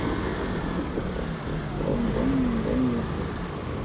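Motorcycle engine running and revving while the bike is stuck in mud and water.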